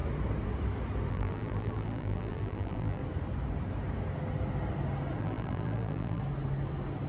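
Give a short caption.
Electric passenger train running along the platform close by: a steady rumble of wheels and running gear, with a steady low motor hum and a thin high whine.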